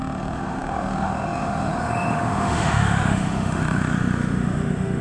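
Motorcycle passing close by on the road, its engine growing louder to a peak about three seconds in and then easing off, over the low rumble of traffic.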